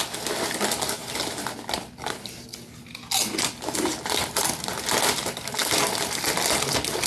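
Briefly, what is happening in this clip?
Plastic chip bag crinkling and rustling as it is handled and opened.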